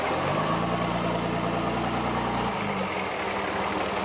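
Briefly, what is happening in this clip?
Off-road buggy's Cummins diesel engine running steadily as it crawls over creek-bed rocks.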